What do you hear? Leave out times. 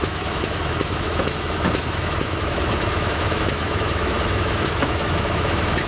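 Rail speeder engine idling steadily.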